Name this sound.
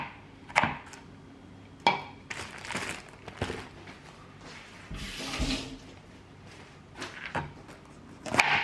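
knife chopping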